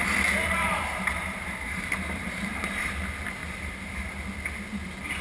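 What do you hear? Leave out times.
Ice hockey game on a rink: a steady hiss of skates on the ice, several sharp clacks of sticks and puck, and players' voices.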